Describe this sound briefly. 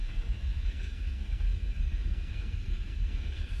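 Ride noise heard from aboard a log flume boat.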